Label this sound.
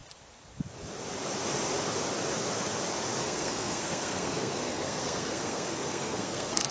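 river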